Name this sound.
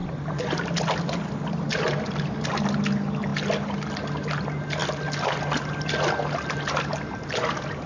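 dripping water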